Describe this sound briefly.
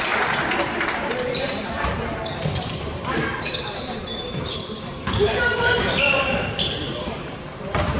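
Basketball game in a gym: a ball repeatedly bouncing on the court, with indistinct shouts and voices of players and spectators echoing in the hall.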